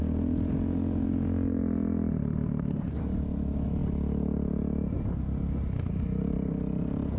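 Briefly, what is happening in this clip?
Dirt bike's single-cylinder four-stroke engine running at riding speed along a dirt road, its pitch shifting with the throttle.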